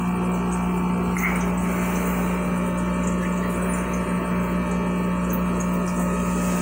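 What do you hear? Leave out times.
Steady hum and water noise of a running aquarium.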